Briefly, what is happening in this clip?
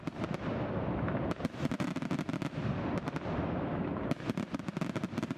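Daytime fireworks display.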